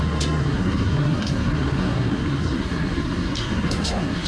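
A small engine running steadily, a low pulsing drone, with a few light clicks over it.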